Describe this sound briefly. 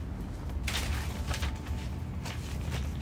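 Cardboard and paper packaging of an iPad box being handled: paper inserts rustle and slide.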